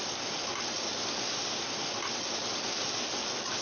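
Sliced bell peppers and onions sizzling steadily in hot olive oil in a sauté pan as they are tossed with tongs, with three light clicks along the way.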